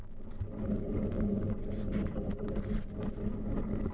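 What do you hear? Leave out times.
Steady low rumble of wind and road vibration on a bicycle-mounted camera while riding, with car traffic passing alongside.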